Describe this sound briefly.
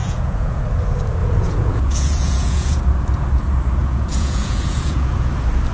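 Aerosol spray paint can hissing as outlines are sprayed.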